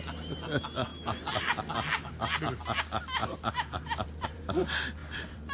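A person snickering and chuckling under their breath in short bursts, breaking into a louder laugh near the end. A bird chirps briefly early on.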